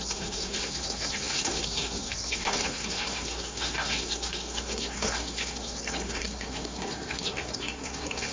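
Breaded pangasius fish fillets deep-frying in hot oil in a steel karahi, the oil sizzling and crackling steadily; the fish is fully fried and being lifted out on a wire-mesh strainer.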